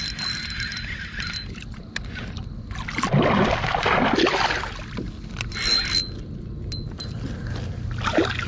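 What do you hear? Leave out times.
Water splashing and sloshing beside a plastic kayak as a landed fish is handled at the side and let back into the water.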